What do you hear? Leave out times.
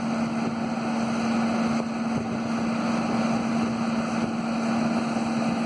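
Cummins diesel carrier engine of a Grove TMS-750B hydraulic truck crane running to power the hydraulics while the boom is lowered and raised.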